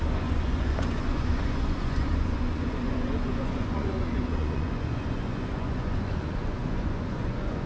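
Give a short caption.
Urban street traffic noise.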